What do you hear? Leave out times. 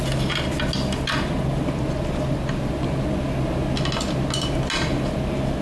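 Small metallic clicks and scrapes of a screwdriver and screw working against a metal chassis panel as a regulator IC is screwed into place, coming in short clusters.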